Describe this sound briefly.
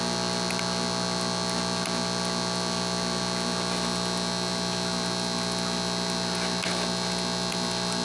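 Steady electrical hum made of several fixed tones, with a few isolated sharp clicks scattered through it.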